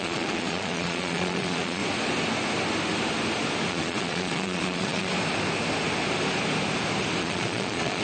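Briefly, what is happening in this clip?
Heavy rain falling in a steady, even hiss.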